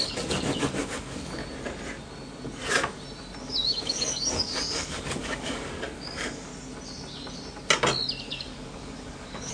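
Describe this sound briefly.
Bread knife sawing through a crusty rye loaf, the crust crackling and rasping in groups of strokes.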